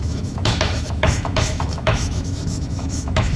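Chalk writing on a blackboard: faint scratching with several sharp taps as the chalk strikes the board.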